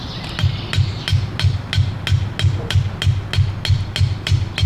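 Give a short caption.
Wooden stakes knocked into the ground with the back of a curved machete.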